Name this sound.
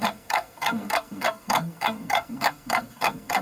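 clock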